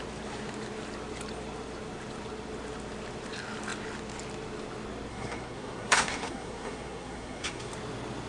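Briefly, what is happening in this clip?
Tomatoes being peeled by gloved hands in a steel tray of water: small wet splashes and squelches over a steady kitchen hum.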